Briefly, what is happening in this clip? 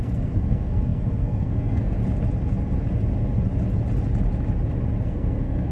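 Steady low rumble inside a semi truck's cab at road speed: engine drone mixed with tire and road noise.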